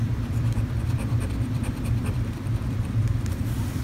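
Scratching the coating off a lottery scratch-off ticket: a quick run of short, faint scraping strokes, over a low steady hum.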